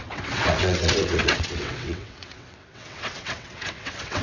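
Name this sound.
pigeon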